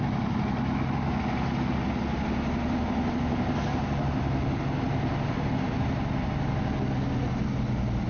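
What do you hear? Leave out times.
Heavy diesel earthmoving machinery running, continuous and loud.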